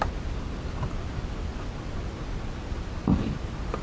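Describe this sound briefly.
A faint click.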